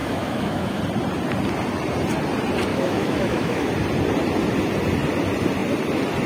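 Rain-swollen stream of muddy floodwater rushing over a low concrete crossing: a steady, even rush of water.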